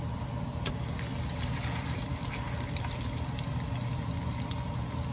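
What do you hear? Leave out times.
Breaded cutlets deep-frying in a shallow square pan of oil.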